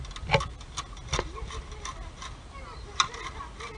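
Long-handled lever cutter chopping fish on a concrete slab: a series of sharp knocks and clacks as the blade is worked down, the loudest about half a second in and again about three seconds in.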